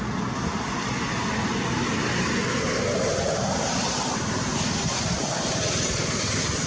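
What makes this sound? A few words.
vehicle engine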